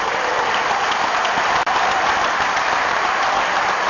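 Crowd of spectators applauding, loud and steady throughout.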